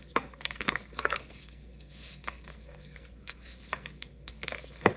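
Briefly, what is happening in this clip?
Dried paste ball made of Ajax powder cleanser, Pine-Sol and Palmolive crunching and crumbling as gloved hands squeeze it until it breaks into chunks.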